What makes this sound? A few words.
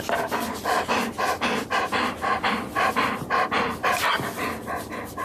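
panting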